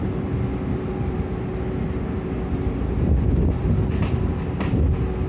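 Blue railway baggage cars rolling slowly past behind an electric locomotive, with a steady running noise and a faint steady hum. Several sharp metallic clanks and low thumps come from the wheels and couplings in the second half.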